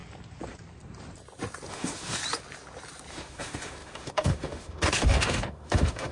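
Knocks and thuds of oars being set down in a vinyl inflatable boat, the loudest cluster about five seconds in and another shortly after.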